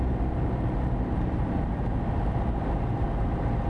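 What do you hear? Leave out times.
Cessna 172P's four-cylinder Lycoming engine and propeller droning, heard from inside the cabin on final approach at night. The engine note shifts a few times as power is adjusted for the landing.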